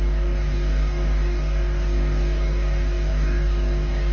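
Steady electrical mains hum: a constant low hum with a stack of evenly spaced overtones that does not change.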